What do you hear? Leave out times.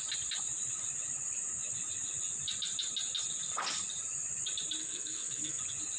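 Insects: a steady high-pitched drone.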